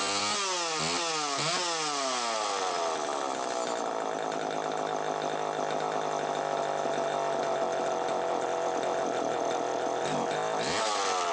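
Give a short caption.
Homelite EZ Automatic two-stroke chainsaw being pull-started: several short pulls on the recoil starter.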